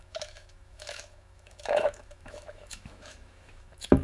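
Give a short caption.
Close-up mouth sounds of eating.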